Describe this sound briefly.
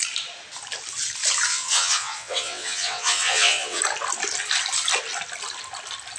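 Water splashing and sloshing in uneven spells as cowrie shells and clay toys are mixed in it.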